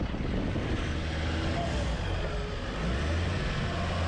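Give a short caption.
A 4x4's engine revving under load as it climbs a steep slipway in four-wheel drive, with the pitch rising and falling.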